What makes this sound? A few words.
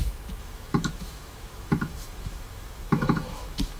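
computer mouse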